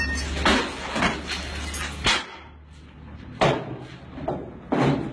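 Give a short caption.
A hammer smashing a shop counter and the computer and glass fittings on it: about nine heavy blows at irregular intervals, some in quick pairs, each with a crash of breaking glass and plastic.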